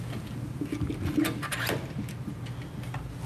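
A few light clicks and taps of small hardware being handled as a camera-control wheel module is plugged back in and fitted, the loudest a little under one and a half seconds in.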